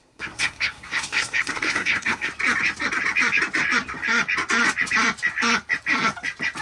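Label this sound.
poultry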